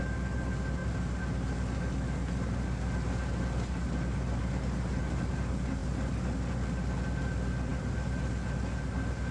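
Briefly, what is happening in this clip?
Holder orchard tractor's engine running steadily while mowing weeds, with a thin steady whine above the engine note.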